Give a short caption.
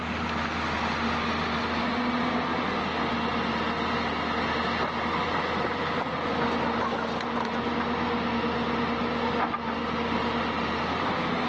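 A Hyundai 220-9S crawler excavator's diesel engine running steadily under load as the arm and bucket work rocks.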